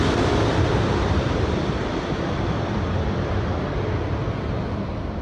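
Twin-engine jet airliner on landing approach, just past low overhead and moving away. Its engine noise is a steady rushing that fades gradually over the seconds.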